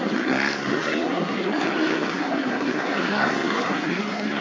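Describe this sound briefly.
Several 250 cc motocross bikes running and revving around a muddy grasstrack course. Their engine notes overlap and rise and fall continuously as the riders open and close the throttle.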